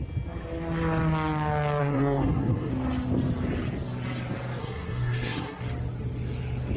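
Propeller engine of an MXS-RH single-engine aerobatic monoplane flying overhead under power. It is loudest and its pitch slides down steadily about a half to two and a half seconds in, then it settles to a steadier, quieter drone as the plane climbs vertically.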